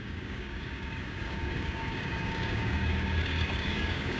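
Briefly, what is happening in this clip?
Pair of ED45 electric locomotives moving off with a hopper freight train, running with a low rumble and a whine of several steady tones from the motors and gears. It grows steadily louder as the locomotives draw near.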